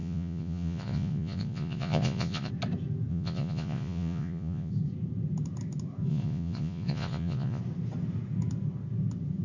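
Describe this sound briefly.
Typing on a computer keyboard in several short bursts of key clicks.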